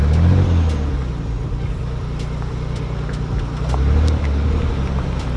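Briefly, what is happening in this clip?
Nissan 300ZX twin turbo's V6 engine running as the car moves out slowly under light throttle.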